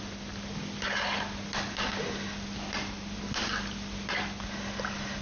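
Metal spoon stirring in a stainless saucepan: a few light clicks and short scrapes against the pan, over a faint steady hum.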